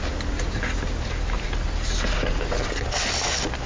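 Stiff printed pages rustling and sliding in a ring binder as they are turned, with light taps of card. The longest rustle comes about three seconds in.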